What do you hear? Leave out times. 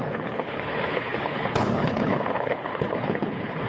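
Fireworks display: aerial shells bursting in irregular succession with many sharp bangs over a constant crackling.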